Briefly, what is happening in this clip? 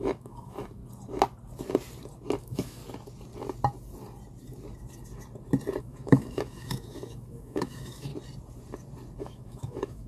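Pieces of an unglazed terracotta clay pot being bitten and chewed close to the microphone.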